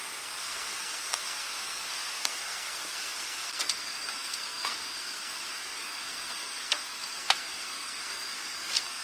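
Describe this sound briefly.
Sparse knocks and taps of wood and bamboo being handled.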